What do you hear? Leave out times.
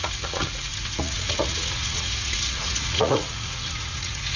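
Pork belly chunks sizzling as they sear in a cast-iron pot, with metal tongs clicking against the pot as the pieces are turned.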